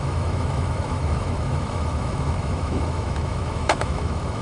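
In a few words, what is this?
train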